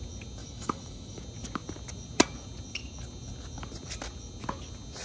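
Tennis ball struck by rackets and bouncing on a hard court during a doubles rally: a series of sharp pops at irregular intervals, the loudest about two and a half seconds in. Crickets chirp steadily underneath.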